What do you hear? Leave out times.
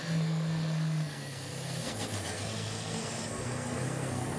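Ford 7.3-litre Powerstroke turbo-diesel pickup engine running at full throttle under heavy load while pulling a weight-transfer sled, with a high turbo whistle over the engine.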